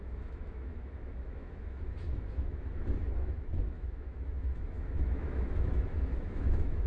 Ln., Sec., Zhongyang N. Rd., Beitou Dist - Typhoon
Strong wind hit the windows, Sony PCM D50 + Soundman OKM II